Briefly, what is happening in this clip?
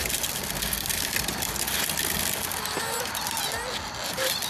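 Hard plastic wheels of a Little Tikes Cozy Coupe ride-on toy car crackling and rattling over rough asphalt as it is pushed along, with faint voices in the background.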